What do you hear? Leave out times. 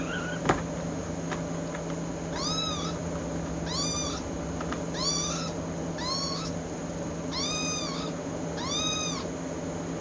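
Young kitten mewing.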